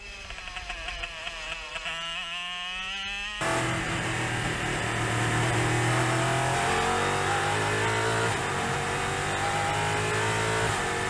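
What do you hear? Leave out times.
Onboard race engines in three cuts.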